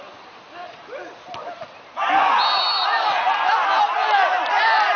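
A burst of many voices shouting and cheering at once, starting suddenly about one and a half seconds in, as players and spectators react to a goal. A short, high referee's whistle blast sounds just after the shouting begins.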